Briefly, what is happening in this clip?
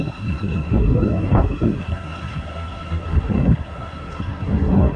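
Electric metro train pulling out and moving away: low rumble and clatter of the wheels on the rails under a steady high electric whine.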